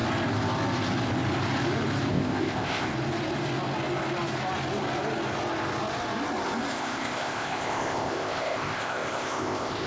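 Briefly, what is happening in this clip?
A field of IMCA Modified dirt-track race cars at racing speed, their V8 engines blending into one loud, continuous drone whose pitch rises and falls as the cars pass through the turns and down the straight.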